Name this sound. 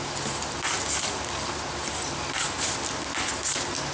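pliers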